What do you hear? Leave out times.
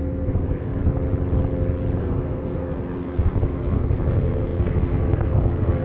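Air-raid sound.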